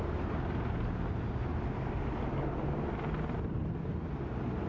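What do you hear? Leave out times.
Loud, steady engine noise: a heavy motor running without letup.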